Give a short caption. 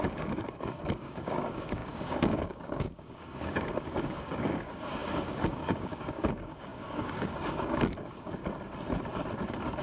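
A dog team's sled or rig running along a trail: steady noise of its travel over the trail mixed with wind on the microphone, with occasional short knocks and clicks.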